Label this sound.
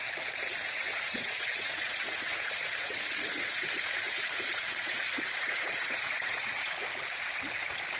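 fountain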